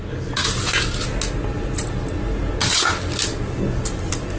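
A steel spoon scraping and clinking against the inside of a stainless-steel mixer-grinder jar of thick ground chutney as fried urad dal is added. There are a handful of separate scrapes and taps, the loudest about three seconds in.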